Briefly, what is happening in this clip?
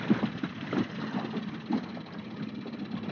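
Small outboard motor on an inflatable dinghy running steadily under way, with short irregular knocks over the engine hum.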